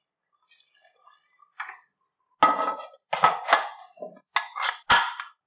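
Pressure cooker lid being put on and closed, then the whistle weight set on its vent: a quick run of loud metal clanks and clinks starting about two and a half seconds in, after a near-quiet start.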